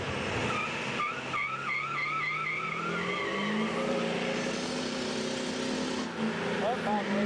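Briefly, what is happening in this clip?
Diesel pickup doing a burnout.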